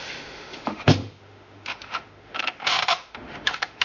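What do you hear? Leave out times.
Workbench assembly of 12 V electrics: clicks, knocks and rattles of small parts and wires being handled and fitted into a plywood box.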